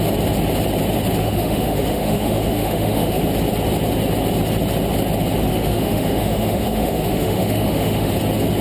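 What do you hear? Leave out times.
Cessna 152's four-cylinder Lycoming piston engine and propeller droning steadily in cruise flight, heard loud from inside the cockpit.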